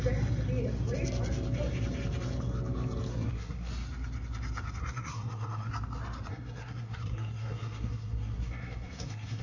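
Manual toothbrush scrubbing teeth through a mouthful of foam: a fast run of bristle strokes, with faint voices talking in the background.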